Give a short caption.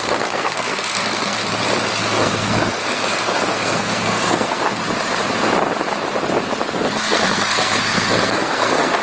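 Komatsu D53P crawler bulldozer's diesel engine running steadily as it pushes dirt with its blade, a low hum under the engine noise dropping away and coming back several times.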